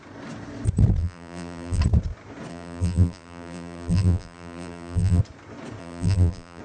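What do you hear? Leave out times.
Pyramid tea bag tagging machine running.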